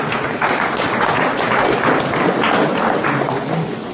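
Rustling and irregular light knocks from a handheld microphone being handled as it is passed from one person to another.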